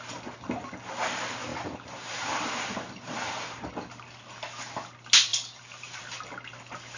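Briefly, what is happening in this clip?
Water dripping into an aquarium: irregular drips and small splashes.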